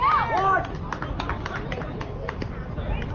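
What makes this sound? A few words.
baseball bat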